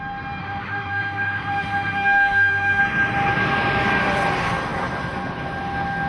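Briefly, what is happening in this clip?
Outdoor tornado warning siren sounding one long steady tone, growing a little louder and fading back as it sounds.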